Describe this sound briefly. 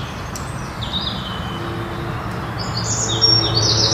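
Birds chirping in the background.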